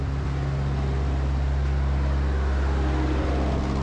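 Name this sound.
skid-steer loader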